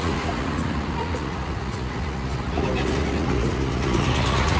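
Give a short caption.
Road traffic with city buses passing close by, their engines running.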